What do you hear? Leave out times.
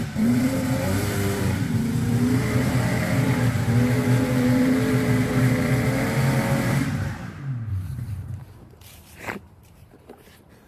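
Snowmobile's two-stroke engine running with its revs rising and falling, smoking heavily.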